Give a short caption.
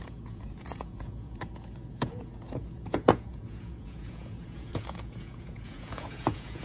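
Cardboard carton and small boxed model cars being handled: scattered taps, clicks and rustles over a low steady hum.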